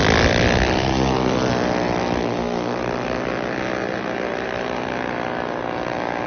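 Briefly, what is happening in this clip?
Junior dragsters' single-cylinder engines running hard on drag-strip passes, their pitch climbing as they launch and accelerate.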